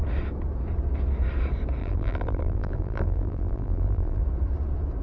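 Steady low rumble of a car's engine and running gear heard from inside the cabin, with a few faint clicks between about one and a half and two and a half seconds in.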